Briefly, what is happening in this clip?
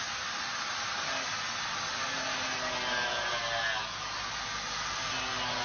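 Handheld electric angle grinder with an abrasive disc grinding along a steel sword blade: a steady hissing grind of disc on metal, throwing sparks.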